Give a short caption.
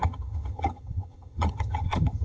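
Magazine change on a Ruger Precision Rifle: a handful of sharp metallic clicks and clacks, spread irregularly, as the emptied three-round magazine comes out and a five-round one goes in, over a low rumble.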